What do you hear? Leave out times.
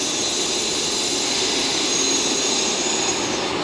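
Electric freight locomotives standing in the depot yard.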